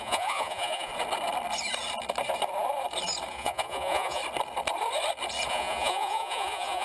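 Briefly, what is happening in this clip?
Traxxas Stampede 4x4 VXL RC truck's brushless motor and gear drivetrain whining, the pitch rising and falling as the truck speeds up and slows down, with rattle from the chassis and tyres over the floor.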